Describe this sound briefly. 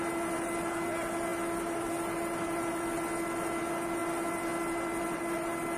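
D51Y-1000 hydraulic ring rolling machine running: a loud, steady machine din with a constant whine.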